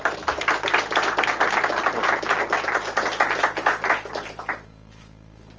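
A small crowd applauding, a dense patter of hand claps that dies away just under five seconds in.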